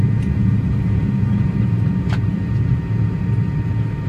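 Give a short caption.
MD-80 airliner heard from the cabin during its landing roll-out.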